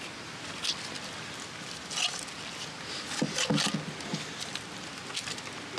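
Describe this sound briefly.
Rusty scrap iron being handled on and pulled off a fishing magnet: a series of irregular sharp metal clinks and knocks.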